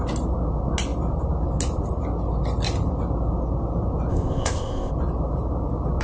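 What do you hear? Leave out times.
Small scissors snipping the edge of a thin, lightweight painted plastic mini 4WD body shell.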